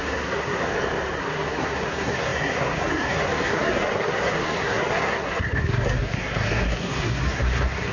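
Honda PCX 150 scooter being ridden along a road: its single-cylinder engine running under steady road and wind noise, with a heavier low rumble from about six to eight seconds in.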